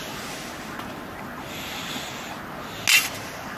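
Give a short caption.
A metal slotted skimmer knocked against the rim of a cast-iron kazan.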